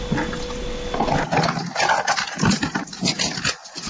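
Soft handling noises at a workbench: a scattering of light knocks and rustles as latex gloves are handled and pulled off, with a faint steady hum in the first second and a half.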